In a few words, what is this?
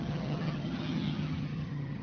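scooter engine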